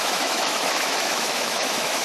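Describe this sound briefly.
Water gushing in a strong, steady stream from an outlet and splashing into a stone tank.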